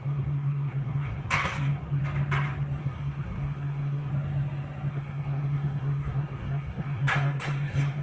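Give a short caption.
A steady low machine hum.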